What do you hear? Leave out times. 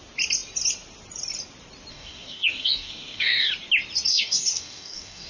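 Several birds singing and calling: a busy mix of short whistled notes, quick trills and chirps, one after another.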